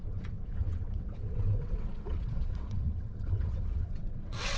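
A fishing boat's motor running with a steady low rumble, with wind over the open water. Near the end comes a short, loud rush of hissing noise, about half a second long.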